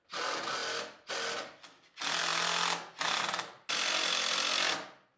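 Cordless drill/driver driving screws through an aluminum flat bar into 2x4 wood blocking, in five short runs with brief pauses between, the last one the longest.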